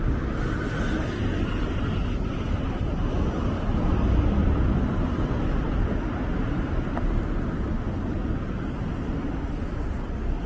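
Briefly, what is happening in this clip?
City street traffic: cars running along the road and through an intersection, a steady low rumble.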